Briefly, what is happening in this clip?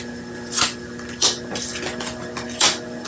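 A small deck of oracle cards being shuffled by hand.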